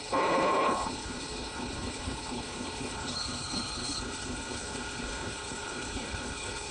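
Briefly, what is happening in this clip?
Radio-controlled model tipper truck's electric drive whining steadily as its dump body rises to tip a load of soil.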